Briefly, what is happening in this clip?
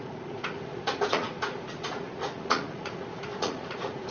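Irregular clicks and small metallic knocks from a screwdriver working on the door hinge screws of a front-loading washing machine, over a steady low hum.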